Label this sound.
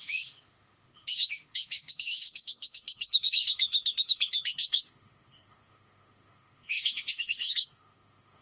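lovebird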